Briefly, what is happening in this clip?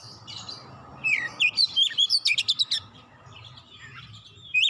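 Oriental magpie-robin singing in repeated phrases of clear sliding whistles mixed with fast rattling trills, with short pauses between phrases.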